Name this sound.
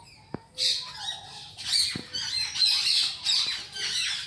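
bird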